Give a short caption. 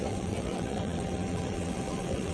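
Steady jet engine noise from a private jet on the apron, with people talking underneath.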